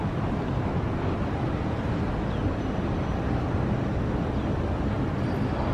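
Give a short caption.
Steady low rumble of distant city road traffic, even and unbroken.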